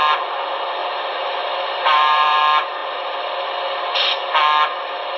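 Sound decoder of a Broadway Limited model PRR GG1 electric locomotive playing its grade-crossing horn through the model's small speaker: two long blasts and then a short one, the long-long-short opening of the grade-crossing signal. A steady background running sound from the locomotive sits under the horn, and a brief higher tone comes just before the short blast.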